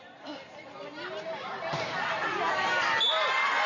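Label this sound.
referee whistle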